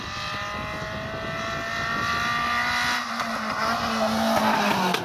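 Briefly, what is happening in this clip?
Rally car engine at full throttle as the car approaches and passes close by, its note climbing steadily and loudest as it goes past.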